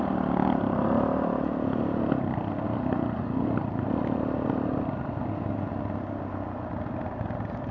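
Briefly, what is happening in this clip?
Trail motorcycle engine running under way on a rough gravel track, its note rising and falling with the throttle, with a few knocks from the bike over bumps.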